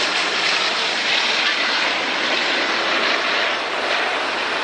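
Turbofan engines of a four-engine jet airliner, a steady, even rushing noise that holds its level throughout.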